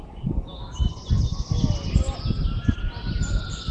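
Wind buffeting the microphone in irregular low gusts, with small birds chirping in the forest. Under it a faint long whine slowly rises and then falls.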